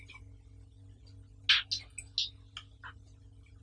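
Light clicks and taps of a Samson SP01 metal spider shock mount being handled and turned in the hands. There are a handful of scattered clicks, the loudest just under two seconds in, over a steady low hum.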